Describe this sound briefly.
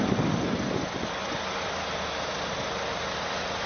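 Fendt 1050 Vario tractor's six-cylinder diesel engine running steadily under load while pulling an earth scraper through sand, with occasional low thumps.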